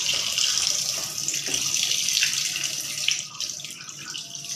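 Kitchen tap running into a sink of catfish being washed by hand, the water splashing over the fish. The flow is steady and a little quieter from about three seconds in.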